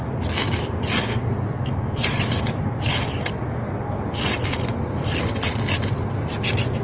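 Ferro rod (ferrocerium rod) scraped hard with a striker, a series of quick, unevenly spaced rasping strokes throwing sparks onto tinder.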